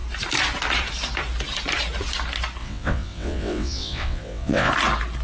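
Cat digging and scratching in a plastic litter box, kicking litter out so it scatters onto a tile floor, in irregular scratchy bursts.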